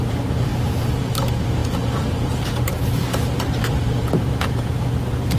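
Scattered light clicks and taps from a hot glue gun being worked against a card-stock box, the sharpest about four seconds in, over a faint steady low hum.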